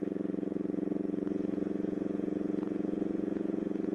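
Kawasaki Vulcan 500 motorcycle engine running at a steady cruise, an even drone that holds one pitch, with a fainter hiss of wind and road above it.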